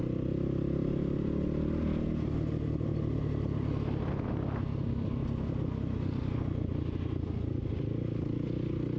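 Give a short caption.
Enduro dirt bike engine running under load on a rough forest track, its pitch rising and falling with the throttle.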